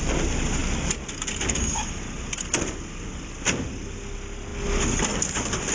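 McNeilus front-loader garbage truck running while its Curotto-Can arm grabs a plastic Poly Kart cart, lifts it and tips it over the can. Steady heavy engine and machinery noise with several sharp clanks and knocks as the cart is gripped, lifted and dumped, and a short steady whine about four seconds in.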